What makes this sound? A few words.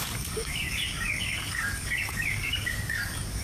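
bird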